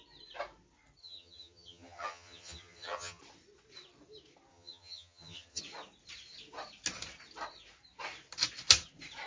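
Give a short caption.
Raw chicken being cut up on a boti, a curved blade fixed upright in a wooden block: irregular sharp cracks and knocks as pieces and bones are pushed through the blade.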